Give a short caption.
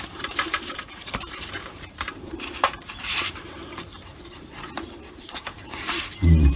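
Light clicks, taps and rubbing of balsa and plywood model-aircraft parts being handled and test-fitted by hand.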